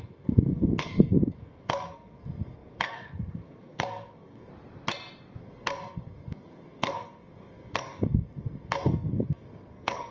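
A .177 BSA Mercury spring-piston air rifle firing pellets into a steel pellet trap: a sharp crack about once a second, about eleven in all, each with a short ringing tail. Low rumbling handling noise comes in twice, about half a second in and near the end.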